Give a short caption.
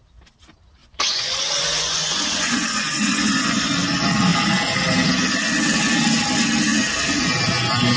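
Corded Makita angle grinder with a cut-off disc spinning up.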